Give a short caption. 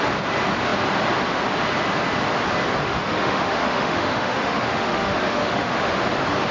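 E3 series 2000 Shinkansen, coupled to an E2 series 1000, starting to pull out of the station over a steady noise.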